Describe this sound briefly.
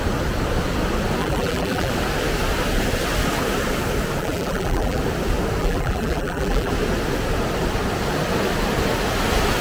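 Surf breaking on a beach: a steady, even wash of wave noise.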